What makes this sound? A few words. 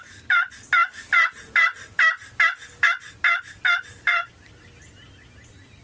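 turkey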